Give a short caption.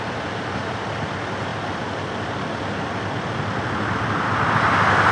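Steady freeway traffic noise with a low rumble. One vehicle passes by.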